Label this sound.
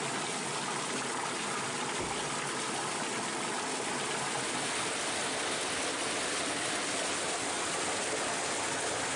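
rushing water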